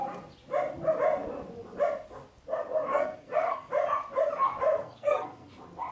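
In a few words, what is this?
dog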